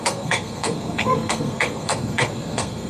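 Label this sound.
clicks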